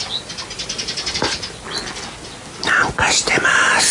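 A person whispering softly, breathy and without voice, mostly in the second half, with a single sharp click about one and a half seconds in.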